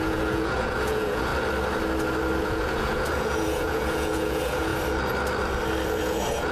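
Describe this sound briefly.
Drill press running with a finishing wheel in its chuck while a forged steel keychain is held against the spinning wheel, a steady grinding and rubbing sound.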